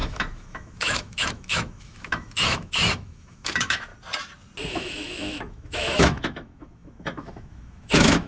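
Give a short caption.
Nut being tightened onto the bolt of a new front body mount: irregular metallic clicks and clanks of wrench and socket on the bolt.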